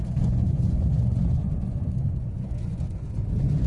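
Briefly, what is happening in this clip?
Car driving on a dirt road in the rain, heard from inside the cabin: a steady low rumble of engine and tyres with rain hitting the windscreen and body.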